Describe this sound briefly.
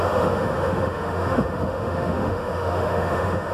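Diesel engine of a Massey Ferguson MF 9330 self-propelled crop sprayer running steadily under load as the machine drives over loose stones and uneven ground.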